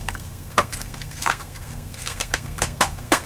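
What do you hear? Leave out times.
Hard plastic DVD cases being handled: irregular sharp clicks and clacks, some loud, over a steady low hum.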